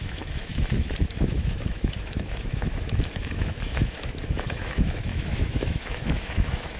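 Mountain bike rolling fast over a bumpy dirt trail: a steady rumble from the tyres with a rapid, uneven run of knocks and sharp rattles as the bike jolts over ruts and stones.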